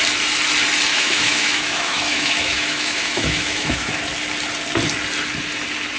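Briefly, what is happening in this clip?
Potato cubes and curd sizzling in a frying pan as a wooden spatula stirs them.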